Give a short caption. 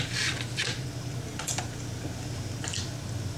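Clear plastic clamshell container crackling and snapping as it is handled.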